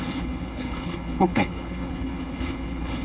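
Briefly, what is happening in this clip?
Aerosol can of PB Blaster penetrating oil spraying in several short bursts onto the rusty coil-spring retaining nut and clip, soaking it so the nut will loosen.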